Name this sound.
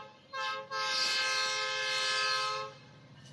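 train horn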